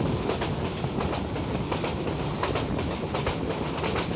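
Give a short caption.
Passenger train running at speed, heard from the carriage window: a steady rolling rumble with the clickety-clack of the wheels over the rail joints.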